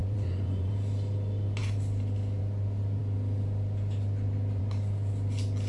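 A steady low hum, with a few faint clicks and scrapes of a small spoon scooping powdered sugar from a plastic jar and dropping it over a bowl.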